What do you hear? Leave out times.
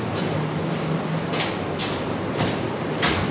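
Classroom room noise.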